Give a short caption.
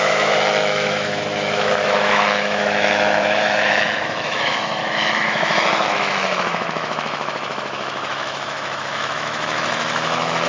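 Magni Gyro M16 gyroplane's Subaru engine and pusher propeller running as it flies low over the field. The pitch and loudness rise and fall several times as it manoeuvres.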